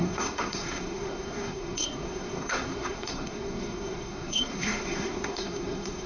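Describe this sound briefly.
Handheld infrared thermometer beeping each time a reading is taken.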